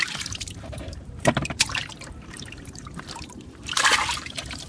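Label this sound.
water splashing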